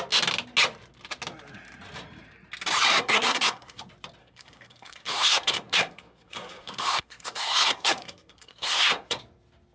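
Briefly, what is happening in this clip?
Foil tape being worked by hand around the joints of a rigid aluminium dryer duct.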